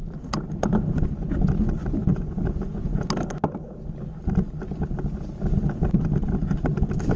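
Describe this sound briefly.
Mountain bike rolling along a dirt singletrack: a steady rumble of tyres over the trail and wind on the microphone.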